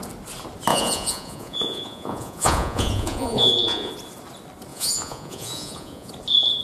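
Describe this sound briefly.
Badminton rally: rackets hitting a shuttlecock in repeated sharp strikes, with sports shoes squeaking in short high chirps on the wooden gym floor as players lunge, and voices calling out.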